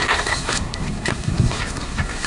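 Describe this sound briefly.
Sheets of paper rustling and pages being handled on a table, in short scattered rustles, over faint room hum.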